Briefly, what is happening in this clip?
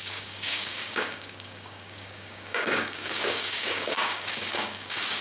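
Plastic packaging crinkling and rustling as parts are unwrapped by hand, with scattered sharp clicks and taps.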